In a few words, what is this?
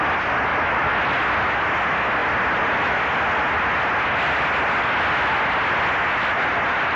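audience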